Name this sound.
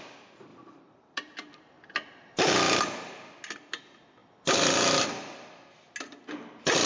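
power wrench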